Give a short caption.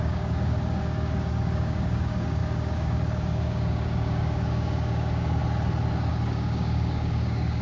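Steady drone of a small single-engine airplane's engine and propeller heard from inside the cabin in level cruise, loud and unchanging in pitch.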